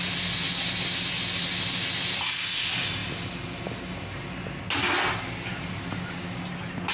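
Metro-North M7 railcar vacuum toilet flushing. A hiss starts about two seconds in and fades. A loud, short whoosh comes about five seconds in as the bowl is sucked empty, and another hiss starts near the end.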